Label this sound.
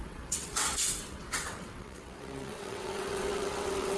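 pressure washer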